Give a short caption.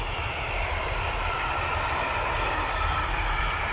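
A container freight train hauled by an electric locomotive rolling past: a steady rumble and rolling noise of the wagons' wheels on the rails, with wavering ringing tones that rise and fall as the wagons go by.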